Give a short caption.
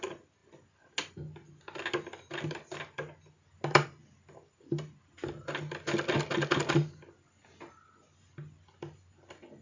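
Sewing machine stitching in short stop-start runs.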